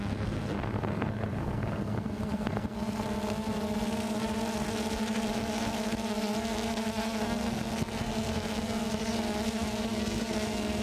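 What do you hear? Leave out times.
DJI Phantom 2 quadcopter's motors and propellers humming steadily, picked up by its onboard GoPro, with wind rushing over the microphone.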